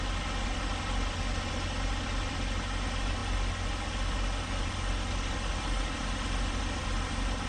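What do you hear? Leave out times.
Semi truck's diesel engine running steadily at a low speed, a constant low drone with no change in pitch.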